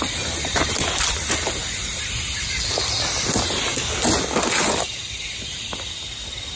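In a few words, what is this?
footsteps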